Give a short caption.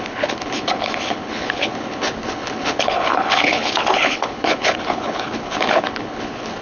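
Cardboard phone-box packaging and paper being handled: card inserts and printed sheets rustling and scraping in irregular bursts, with short quiet pauses between.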